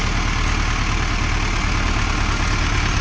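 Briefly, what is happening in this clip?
Farm tractor's diesel engine running steadily, with a deep, even engine note.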